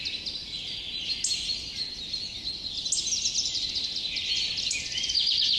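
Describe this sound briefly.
Woodland birdsong: several small birds singing.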